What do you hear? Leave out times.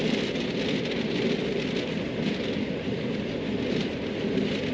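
Steady running noise of a steam-hauled vintage train heard from on board: wheels rumbling over the rails with rushing air, loud and even throughout.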